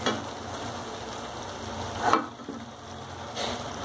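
Onion-spice masala frying in oil in a non-stick kadhai, a steady sizzle, the masala cooked to the stage where its oil has separated. Two short knocks, one a moment in and a louder one about two seconds in, as stuffed brinjals are set into the pan.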